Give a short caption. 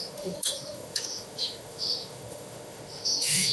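Small birds chirping over and over in short high notes.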